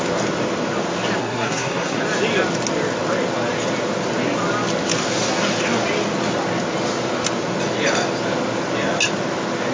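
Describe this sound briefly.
Indistinct chatter of several people talking in the background, too far off to make out words, with a few sharp clinks and clicks scattered through it.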